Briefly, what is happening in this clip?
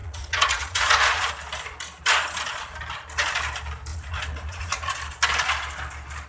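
Pliers working fence wire at the crossings.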